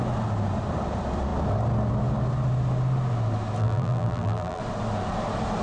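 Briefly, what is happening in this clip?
A car driving at highway speed, heard from inside the cabin: a steady rush of road noise under an engine hum.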